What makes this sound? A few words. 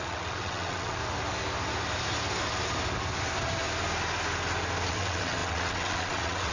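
golf cart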